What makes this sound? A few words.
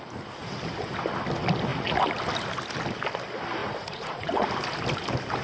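kayak paddle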